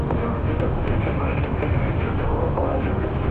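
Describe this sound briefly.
Steady cockpit drone of a Cessna Citation 501 business jet in flight, its engine and slipstream noise heard from the flight deck, with a steady low hum underneath.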